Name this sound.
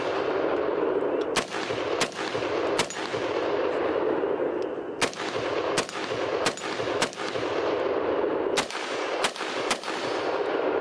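rifle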